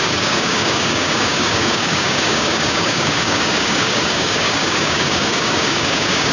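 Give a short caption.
Waterfall pouring steadily: an even, unbroken sound of falling water that does not change.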